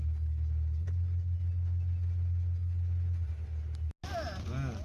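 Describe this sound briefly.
Steady low rumble of a car's engine and running gear heard from inside the cabin.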